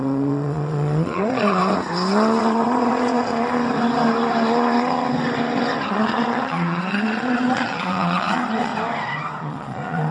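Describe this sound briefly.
BMW 3 Series drift car's engine revving up and down over and over.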